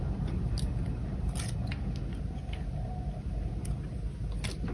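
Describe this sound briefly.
Copper craft wire being pulled through nylon-jaw pliers to straighten it.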